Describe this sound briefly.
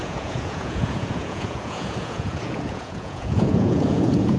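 Wind buffeting the microphone over surf washing on a shallow reef edge.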